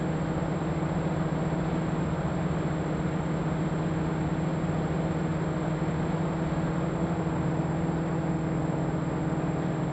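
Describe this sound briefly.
Quadcopter's electric motors and propellers whirring steadily, heard from the camera mounted on the craft.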